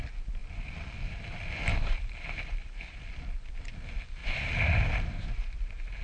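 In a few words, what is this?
water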